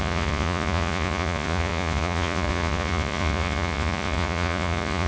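Fire engine's motor running steadily at idle, a continuous low rumble with a faint steady high whine over it.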